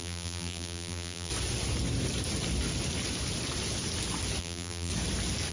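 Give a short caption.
Steady rain falling.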